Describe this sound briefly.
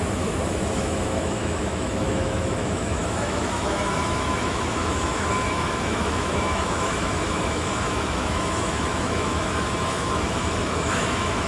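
Steady rushing and humming of factory machinery.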